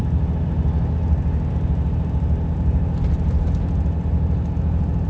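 Steady drone of a truck cab at motorway speed: the engine's low hum under road and tyre noise, unchanging throughout.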